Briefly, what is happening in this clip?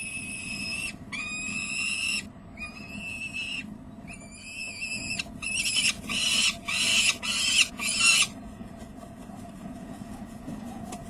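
Adult peregrine falcon giving harsh alarm calls.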